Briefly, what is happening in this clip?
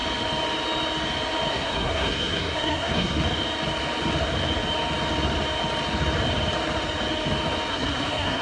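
Electric hand mixer running at a steady speed, a constant motor whine, its beaters whisking a thin ice-cream base of egg yolks, sweetener, coconut milk and heavy cream in a metal bowl.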